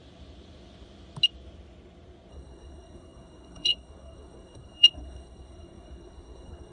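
Touchscreen control panel giving three short, high beeps as it is tapped to change a setting, the last two about a second apart, over a steady low hum.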